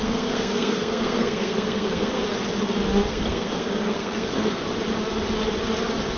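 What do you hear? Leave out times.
Honeybees buzzing in a dense crowd at a hive entrance: a steady hum.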